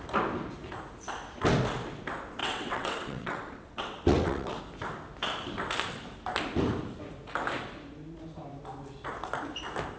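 Table tennis ball strikes: repeated sharp pings of the plastic ball hitting bats and the table, roughly two a second, at an even pace.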